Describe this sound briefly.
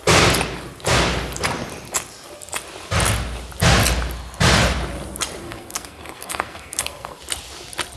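Close-up wet chewing and lip smacks while eating rice and curry by hand, with scattered clicks and soft thumps.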